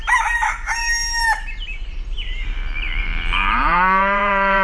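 Chicken sounds: a few short clucking calls in the first second and a half, then a rooster's long crow that rises, holds and ends abruptly.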